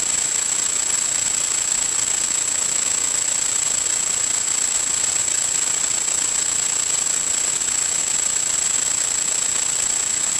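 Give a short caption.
Steady radio static hiss with a constant high-pitched whistle, from the audio channel of a 1.2 GHz analogue FPV video receiver.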